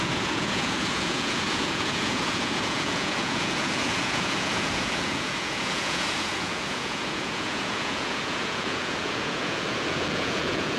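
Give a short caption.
Sea surf washing against a rocky shore.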